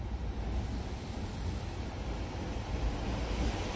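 Steady low rumble with a fainter even hiss above it, with no sharp knocks or tones.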